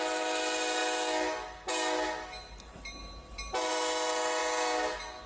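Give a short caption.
Air horn of Kansas City Southern locomotive #3946 blowing the grade-crossing signal as it approaches: a long, a long, a short and a long blast. Four more long blasts and another short one follow as it nears the crossing, each blast a multi-note chord, over the low rumble of the oncoming freight train.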